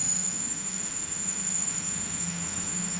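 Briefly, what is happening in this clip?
A steady, shrill insect drone, one high tone with fainter tones just above it, over a low steady hum, with a few faint clicks.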